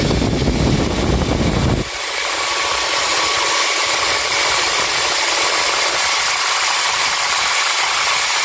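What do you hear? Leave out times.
Pumpkin J-G9612 4-inch 650 W angle grinder running free with no disc fitted: a steady whine of motor and cooling fan at no-load speed.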